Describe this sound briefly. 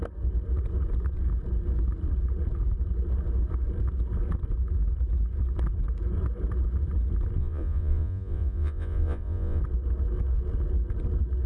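Loud, steady rumble of wind buffeting and trail vibration through a handlebar-mounted GoPro as a 29er mountain bike rolls along dirt singletrack, with occasional sharp clicks and knocks from the bike rattling over bumps.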